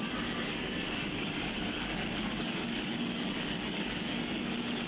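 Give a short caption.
Metro train standing at an underground platform with a steady hum.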